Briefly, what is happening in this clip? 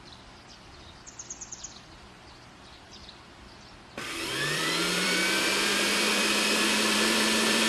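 Small motor of a miniature mixer grinder spinning up with a quickly rising whine.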